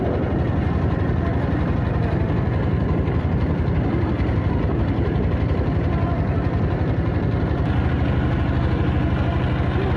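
Engine of a wooden river motorboat running steadily, heard from aboard, its low pulsing throb unbroken throughout.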